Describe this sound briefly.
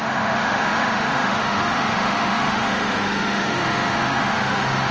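A Detroit Diesel 12V71 two-stroke V12 diesel in a standby generator set is started by the panel switch: a click.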